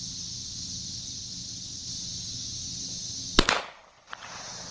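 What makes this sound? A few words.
pistol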